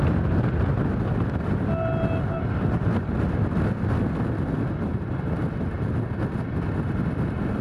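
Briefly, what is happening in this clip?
Passenger train running at speed, heard from a carriage window: a steady rumble of wheels on rail and rushing air, with no clear beat of rail joints.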